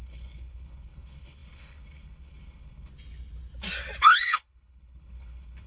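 Car engine running, heard from inside the cabin as a steady low rumble. About four seconds in, a short, loud squeal rises and falls in pitch over it, and the rumble drops out abruptly for a moment right after.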